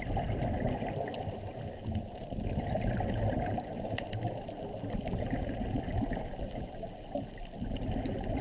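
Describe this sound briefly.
Scuba diver breathing through a regulator underwater.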